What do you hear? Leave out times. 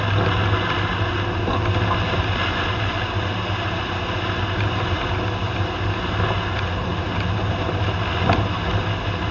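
Toyota Land Cruiser running along under way: a steady low engine drone with road noise and a few scattered knocks.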